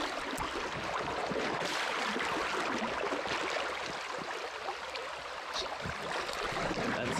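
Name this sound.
river water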